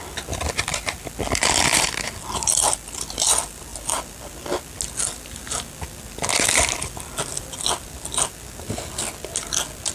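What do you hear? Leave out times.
Crisp papad being bitten and chewed.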